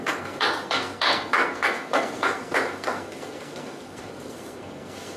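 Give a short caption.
Hand clapping.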